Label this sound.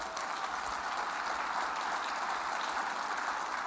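crowd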